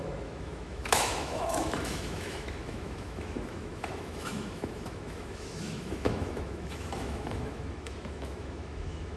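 Room noise: a steady low hum and indistinct voices. A sharp impact comes about a second in, and a smaller one about six seconds in.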